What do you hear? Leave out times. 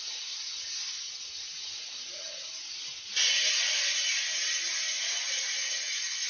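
Rope-twisting machine running fast, its large flywheel driving the hooks that twist cotton strands into rope: a steady, hissing, rasping mechanical noise.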